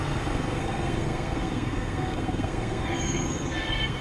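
Steady city traffic heard from a moving motorbike: engine hum and road noise, with a few faint high-pitched tones near the end.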